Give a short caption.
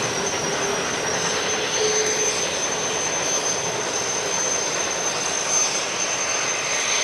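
Steam train of passenger cars behind three Shay geared locomotives rolling past and pulling away, a steady hiss and rumble that fades gradually.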